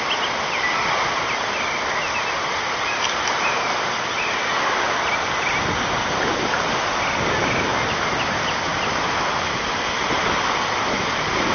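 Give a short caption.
Outdoor ambience: steady wind noise on the microphone, with scattered faint bird chirps.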